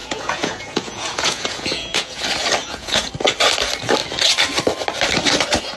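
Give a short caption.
Taped yellow packaging being peeled and torn open by hand.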